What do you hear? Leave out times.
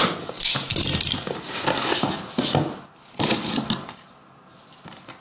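Cardboard trading-card box being opened by hand: rustling and scraping of the card packaging, with a run of short sharp knocks and taps as the lid is lifted and the inner box slid out.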